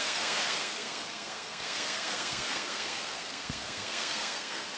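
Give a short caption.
Heaps of plastic bags and plastic sheeting rustling and crinkling as they are dragged, lifted and gathered, in swelling and easing waves of noise.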